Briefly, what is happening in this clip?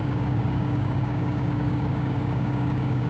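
Hitachi ZX350-5G excavator's diesel engine running at a steady speed, heard from inside the cab.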